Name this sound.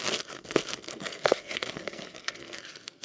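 rustling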